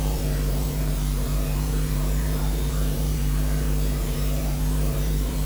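Steady low electrical hum with an even hiss behind it, unchanging throughout.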